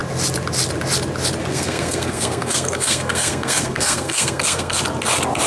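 Bulldog five-blade cartridge razor scraping through lathered stubble in short, quick strokes, about three a second, louder in the middle.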